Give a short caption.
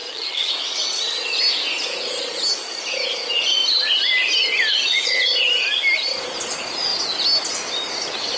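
Rainforest-style ambience: a steady high insect trill, like crickets, under many overlapping songbird chirps and whistles.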